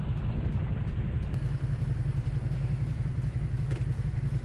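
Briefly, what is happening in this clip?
Motorcycle engine running with a steady low note while riding slowly in city traffic, mixed with road and wind noise.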